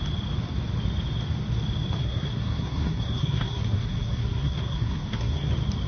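Light rain shower: faint patter with scattered sharp drips over a steady low rumble, and a high-pitched trill that comes and goes.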